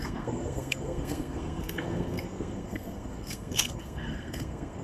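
Walking with a handheld camera: low rumble from wind and handling, with irregular crunching steps and clicks, one sharper click about three and a half seconds in.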